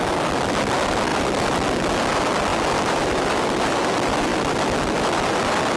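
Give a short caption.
A loud, steady rushing noise with no pitch to it, carried on the FPV plane's video-link audio in flight. It holds an even level throughout, with no motor whine or other event standing out.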